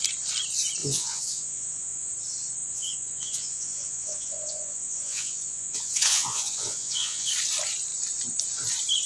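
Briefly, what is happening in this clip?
Steady high-pitched insect chirring, with irregular bursts of rustling and splashing as a hooked snakehead is pulled in through the grassy water.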